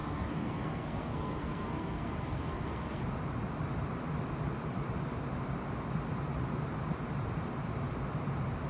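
Steady low drone with a hiss over it, heard aboard a large ro-ro ferry under way: its engines and ventilation running evenly.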